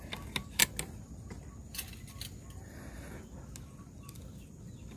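A few sharp clicks from handling the PCP air rifle between shots, the loudest about a second in and two more around two seconds in.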